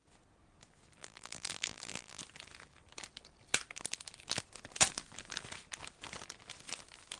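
Clear plastic bag crinkling and crackling in irregular bursts as hands handle and open it, starting faintly and growing busier about a second in.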